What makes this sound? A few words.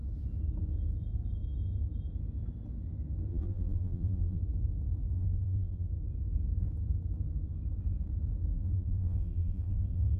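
road traffic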